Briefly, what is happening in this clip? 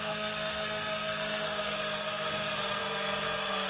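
Steady whine of a radio-controlled model aircraft's electric motor and propeller, heard close from the onboard camera.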